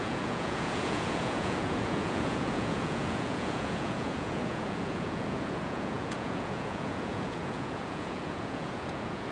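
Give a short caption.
Steady rushing of ocean surf breaking on rocks.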